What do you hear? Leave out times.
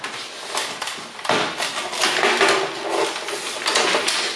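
Irregular clicks, knocks and rattling as a Hunter Pro-C sprinkler controller's plastic housing and its wires are handled and taken off the wall.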